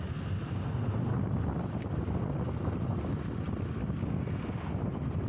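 Steady rush of wind buffeting the microphone on a moving motor scooter, with the scooter's engine and road noise underneath, unchanging throughout.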